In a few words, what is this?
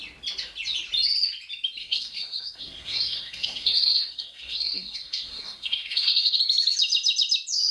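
canary chick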